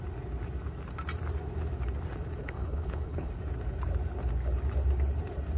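A few faint taps of a spoon against a cooking pan, the clearest a quick pair about a second in, as yogurt is stirred into the curry sauce, over a steady low hum.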